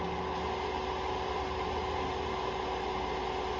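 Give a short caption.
Soldering fume extractor fan running with a steady hum and a constant tone.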